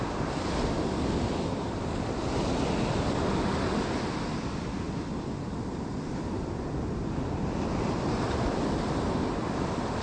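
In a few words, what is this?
ocean waves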